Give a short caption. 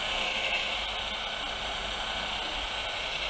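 Handheld electric polisher running steadily, its pad buffing a plastic headlight lens: a steady motor whine with a hiss.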